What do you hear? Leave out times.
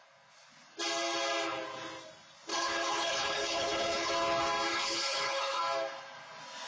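BNSF diesel locomotive's multi-chime air horn sounding for a grade crossing.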